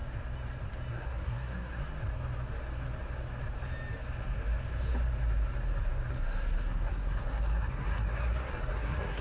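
Low, steady rumble of a car's engine and road noise heard from inside the cabin, growing louder about halfway through as traffic starts moving.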